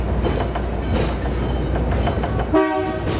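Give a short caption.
A 2 ft narrow-gauge train running along the track, its wheels clicking over the rail joints.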